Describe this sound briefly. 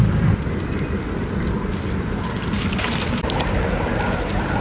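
Open fire of dry leaves crackling.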